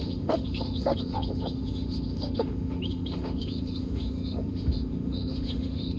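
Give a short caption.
Baby chicks peeping: many short, high chirps that keep going, over a steady low hum.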